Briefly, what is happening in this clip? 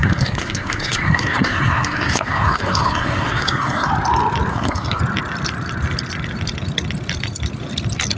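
Light metallic jingling and rattling throughout, with cars passing on the road.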